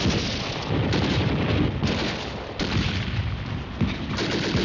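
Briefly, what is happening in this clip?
Sustained battlefield gunfire: rifles and automatic weapons firing in dense, overlapping volleys and bursts.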